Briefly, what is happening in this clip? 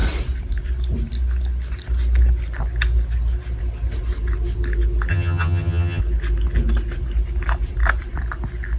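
A domestic cat licking a small plastic food cup clean: a quick, uneven run of faint wet tongue clicks over a low steady hum.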